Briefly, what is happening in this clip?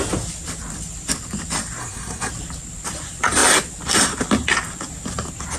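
Handling noises at a craft table.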